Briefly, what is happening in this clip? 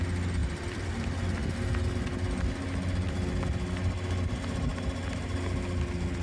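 Small engine of a student-built three-wheeled Shell eco car running as the car drives along, a steady engine note with a rough, knocking edge.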